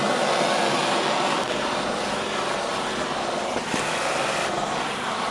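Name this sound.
propane torch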